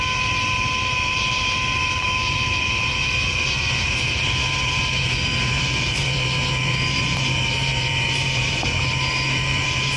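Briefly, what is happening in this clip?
A steady, unbroken drone of hiss and a few held tones.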